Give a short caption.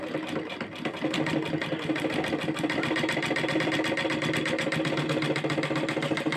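Sewing machine stitching through fabric.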